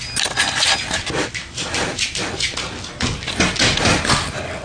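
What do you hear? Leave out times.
Pomeranian's claws clicking and tapping on a hard floor as it trots about, in irregular light clicks with a few louder clusters.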